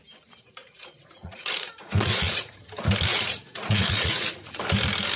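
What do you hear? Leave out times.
Small motorcycle being kick-started.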